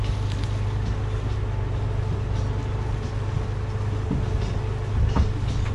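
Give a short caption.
Jeep Cherokee driving slowly on a woods trail, its engine running in a low, steady drone while towing a log arch loaded with a heavy oak log, with a few knocks and rattles from the rig.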